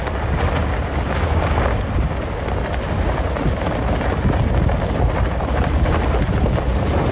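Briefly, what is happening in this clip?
Wind rumbling on the microphone, with scattered crunches and knocks, while moving across rocky desert ground.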